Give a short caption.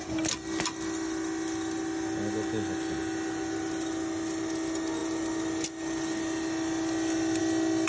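Hydraulic fan-blade riveting machine running with a steady hum from its power unit.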